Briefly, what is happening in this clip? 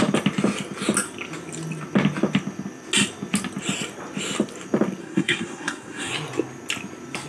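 A man chewing a mouthful of rice and pork.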